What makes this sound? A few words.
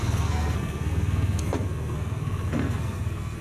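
car engine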